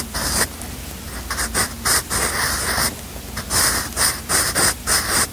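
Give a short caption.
Graphite pencil writing by hand on lined paper: short, irregular scratching strokes with brief pauses between them.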